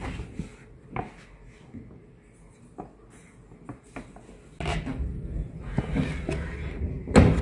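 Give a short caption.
Handling sounds at a top-loading washing machine: plastic knocks and clicks and packet rustling as laundry powder and a blue liquid are added to the machine's dispenser.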